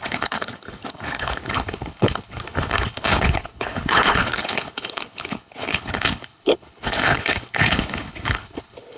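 Plastic packaging crinkling and rustling in irregular bursts as a package is torn open and unwrapped by hand.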